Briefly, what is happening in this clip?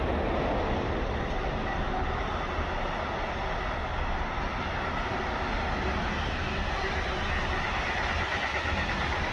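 Container freight train hauled by an electric locomotive passing close by. The sound builds as the locomotive arrives.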